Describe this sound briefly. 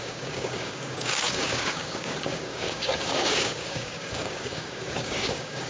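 Linen tote bag handled and unfolded by hand: irregular rustling and brushing of the fabric, with a few sharper swishes as it is shaken out and opened.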